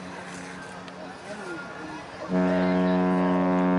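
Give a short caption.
MSC Seashore cruise ship's whistle sounding a deep, steady horn of several tones at once.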